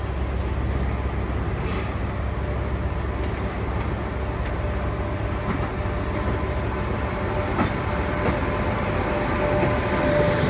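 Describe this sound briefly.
Class 86 electric locomotive 86401 and its sleeper coaches arriving slowly.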